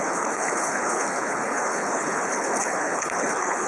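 Steady rushing of a small rocky stream's running water, with a few short sharp clicks about three seconds in.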